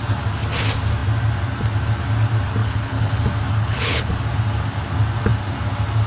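A steady low hum like a running motor or fan, with a few brief soft hissing rustles over it.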